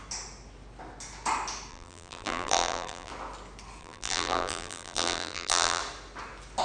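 Steel carabiners on rope-access lanyards clinking against overhead anchor eyes as they are unclipped and clipped, a series of sharp metallic clinks at irregular intervals, each with a short ring.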